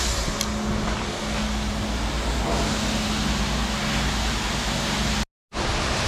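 Steady mechanical running with a low, even hum, which cuts out for a moment near the end.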